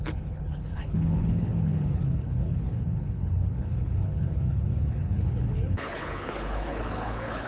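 Low, steady engine and road rumble heard from inside a moving coach bus, growing louder about one and a half seconds in. It cuts off abruptly near the end and gives way to the murmur of voices in a large open lobby.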